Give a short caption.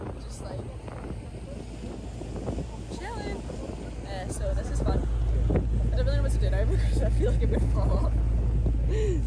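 Wind buffeting the phone's microphone over the steady rumble of a motorboat under way, with indistinct voices.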